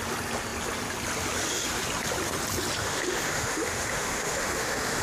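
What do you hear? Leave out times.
Shallow woodland river flowing steadily over riffles, an even rushing of water.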